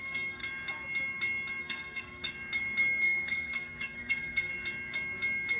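Railroad grade-crossing warning bell ringing rapidly and steadily, about four to five strikes a second, each strike on the same high ringing tone.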